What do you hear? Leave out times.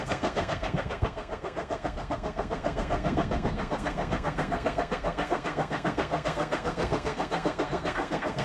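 Queensland Rail C17 class 4-8-0 steam locomotive 974 working a passenger train, its exhaust chuffing in a steady rhythm.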